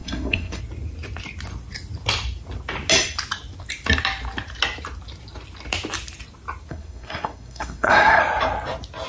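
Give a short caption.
Close-miked chewing and mouth sounds of a person eating mussels, milkfish and rice by hand.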